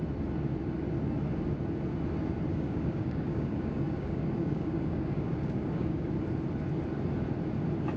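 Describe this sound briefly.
Steady cabin noise inside a Boeing 737-800 climbing after takeoff: a deep, even rumble of its CFM56-7B engines and the airflow, unchanging throughout.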